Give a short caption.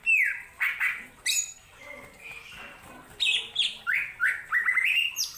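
A male cucak ijo leafbird sings vigorously in loud, fast runs of sharp, down-slurred whistled notes. The runs are broken by short pauses.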